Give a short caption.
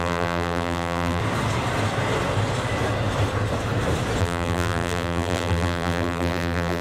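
Double-stack intermodal freight train's loaded well cars rolling past, a steady loud rumble and clatter of steel wheels on the rails.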